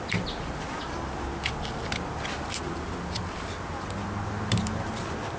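Small clicks and taps of a drill's trigger switch and its wires being handled and pressed into the plastic handle housing, with one sharp click about three-quarters of half a second in and a few lighter ones after.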